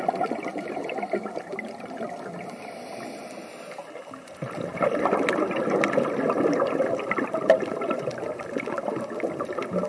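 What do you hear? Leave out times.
Scuba diver breathing underwater through a regulator.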